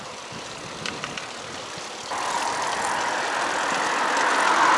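A road vehicle passing: its noise swells steadily from about two seconds in and is loudest near the end.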